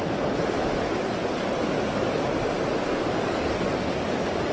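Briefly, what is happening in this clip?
Fast river rapids rushing over rocks close by, a steady, even rush of white water.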